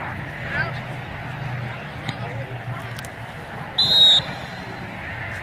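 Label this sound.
whistle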